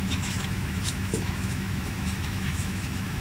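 Pencil on paper: faint short scratches and taps as a child draws dots into boxes on a worksheet, over a steady low background hum.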